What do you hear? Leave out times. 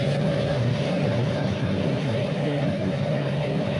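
Transport-refrigeration unit's Bitzer compressor running steadily on test, an even machine hum with a steady low drone and a higher tone above it.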